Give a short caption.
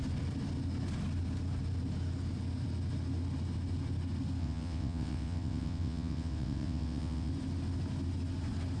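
LEW EL2 industrial electric locomotive running, heard from the cab as a steady low hum.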